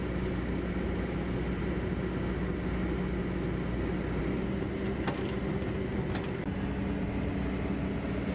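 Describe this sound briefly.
Kobelco SK200 excavator's diesel engine running steadily under hydraulic load while it lifts and swings a small vibratory roller on chains, a constant low drone with a steady hum.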